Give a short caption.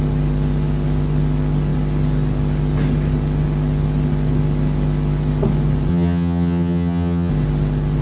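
A steady, droning machine hum that holds several fixed pitches without change, with faint small clicks now and then.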